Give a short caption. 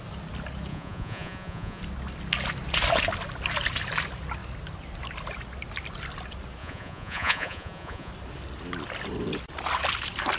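Shallow muddy water splashing and sloshing in short irregular bursts as a person wades and plunges a bamboo fish basket down into it.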